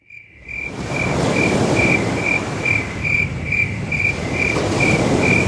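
Cricket chirping at night, an even high-pitched pulse about twice a second, over a steady background hiss.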